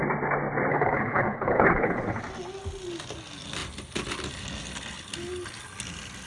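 A noisy hum for about three seconds, then irregular clicking and clattering of toy trains on a wooden track.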